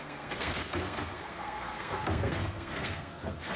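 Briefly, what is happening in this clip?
Automated side-loader garbage truck at work: the engine runs and revs up and down while the hydraulic arm lifts and empties carts, with repeated bangs and knocks and the hiss of air brakes.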